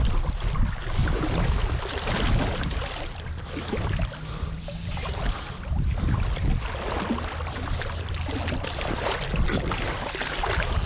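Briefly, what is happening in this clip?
Irregular splashing and sloshing of creek water as a wet magnet-fishing rope is hauled in hand over hand, with a low rumble of wind on the microphone.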